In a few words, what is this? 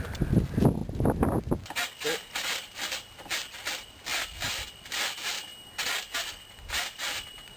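trampoline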